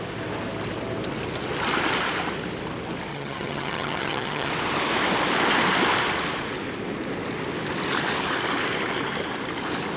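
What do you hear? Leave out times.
Small sea waves lapping and washing over a pebble beach.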